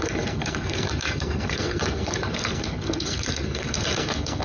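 Crinkling and rustling of a paper-and-plastic self-seal sterilization pouch handled in gloved hands as metal cuticle nippers are pushed into it, with many small irregular clicks.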